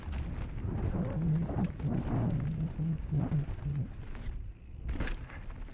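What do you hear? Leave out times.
Mountain bike riding fast down a dirt trail: tyres crunching over loose dirt and leaf litter, the bike rattling and knocking over bumps, with heavy wind rumble on the helmet camera.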